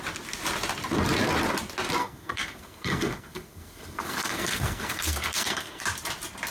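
Wrapping paper crinkling, rustling and tearing in irregular crackly bursts as a present is unwrapped, loudest about a second in.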